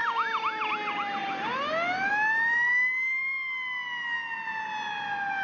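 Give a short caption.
Fire engine sirens wailing, pitch rising and falling in long sweeps and winding down slowly between rises.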